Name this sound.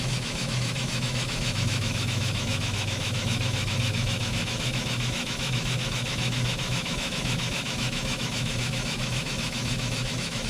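model steam engine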